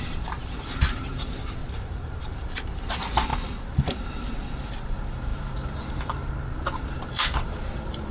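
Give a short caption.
Side cutters snipping excess component leads on a circuit board.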